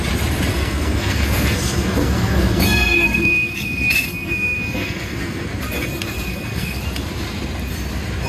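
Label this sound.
train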